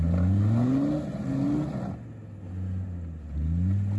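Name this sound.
4x4 engine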